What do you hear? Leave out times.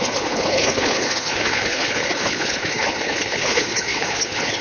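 Komatsu bulldozer working: its diesel engine runs steadily under a busy mechanical rattle and clatter.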